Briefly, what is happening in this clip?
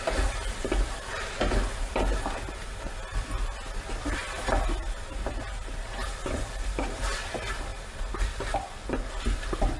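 Chicken pieces sizzling in hot oil in a metal pot as a wooden spatula stirs them. The spatula scrapes and knocks against the pot now and then.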